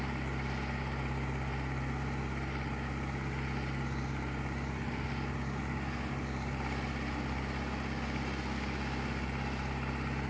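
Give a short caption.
Zetor 7340 Turbo tractor's turbocharged four-cylinder diesel running steadily while plowing, with an even, unchanging engine note.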